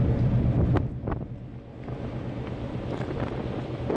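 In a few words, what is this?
ship engine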